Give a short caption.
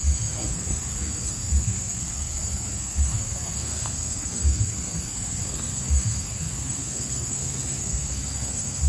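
Steady high-pitched insect chorus.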